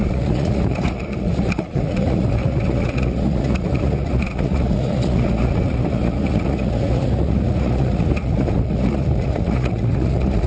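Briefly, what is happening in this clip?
Mitsubishi 4x4's engine running hard under load as it is driven over a rough, muddy off-road track, heard from inside the cab along with road and body noise.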